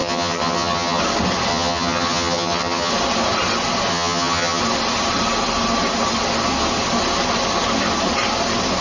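Steam hissing steadily from the standing LMS Fowler 4F 0-6-0 steam locomotive, with a few sharp clicks, the clearest about three and a half seconds in and near the end.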